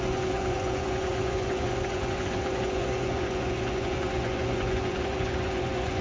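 Concrete mixer truck running steadily as its drum turns and discharges wet concrete down the rear chute: a constant low rumble with a steady whine over it.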